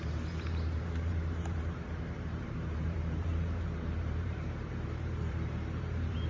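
Steady low electric hum of a box fan's motor running, with faint rustling of packaging as parts are lifted from the box. A bird chirps briefly near the end.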